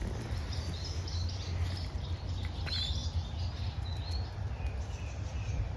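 Birds chirping in the background over a steady low rumble of outdoor ambience.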